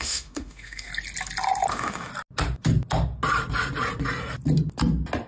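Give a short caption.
A quick run of short kitchen food-preparation sounds, edited together: knocks, taps and handling noises, with wet, splashy moments.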